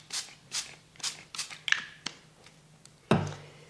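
Small pump spray bottle spritzing mist onto paper again and again, about two to three quick sprays a second, stopping a little past two seconds in. A single thump follows near the end.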